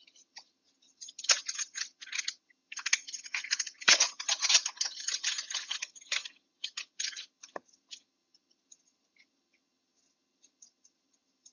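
Clear slime being squished and stretched by hand, giving a run of sticky clicks and crackles that is thickest in the middle and thins to scattered small clicks near the end.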